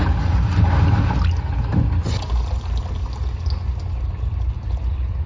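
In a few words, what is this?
pouring liquid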